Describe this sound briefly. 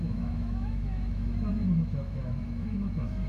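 Steady low hum of an electric train running, heard from inside the carriage, with a thin steady high tone above it. Indistinct chatter of passengers talks throughout.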